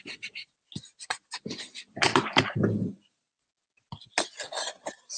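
Red cardstock handled on a craft desk: scattered light rustles, taps and scrapes of paper, with a louder scraping cluster about two seconds in and a brief pause after it.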